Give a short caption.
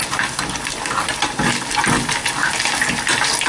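A papa rellena, a stuffed mashed-potato croquette, sizzling and crackling in hot oil, with a spatula working it loose from the pot bottom where it has stuck a little.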